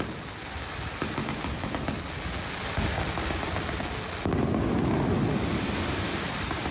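Fireworks going off close by: a steady stream of crackling pops, with a cluster of louder bangs about four seconds in, followed by a dense crackle that slowly fades.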